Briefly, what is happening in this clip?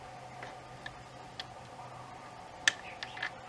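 Scattered metal clicks and clinks of hand tools and hardware on a Sur Ron electric dirt bike's rear axle and chain adjuster being handled.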